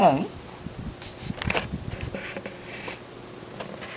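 Half-asleep cat giving one short answering meow that falls in pitch, just after the start. It is followed by soft rustling and small clicks.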